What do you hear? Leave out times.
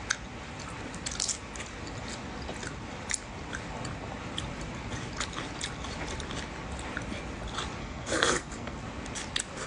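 Close-up eating sounds of a person biting and chewing prawns in spicy sauce.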